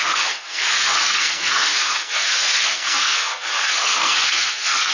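A hand float or trowel scraping back and forth over wet concrete to spread and smooth it, in a steady run of rasping strokes about one or two a second.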